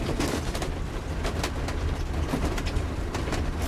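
Cab noise of a motorhome driving slowly along a narrow lane: a steady low engine and road rumble, with irregular clicks and rattles scattered throughout.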